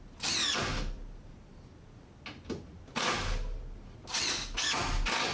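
Blue corrugated plastic electrical conduit (Smurf tube) being cut and fitted to a plastic electrical box: separate rasping, clattering strokes, one just after the start, a sharp loud one about three seconds in, and three quick ones near the end.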